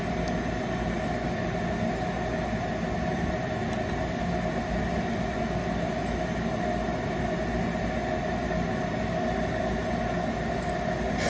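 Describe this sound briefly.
Steady drone of a running motor with a strong mid-pitched hum, even in level throughout.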